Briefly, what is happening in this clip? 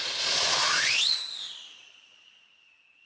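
Whistling rocket firework launching.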